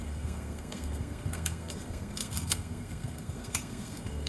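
Light clicks and clinks of small brass pump parts and a tool being handled against a plastic cup, a dozen or so sharp ticks at irregular intervals.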